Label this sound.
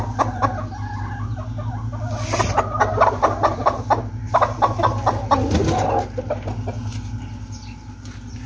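chicken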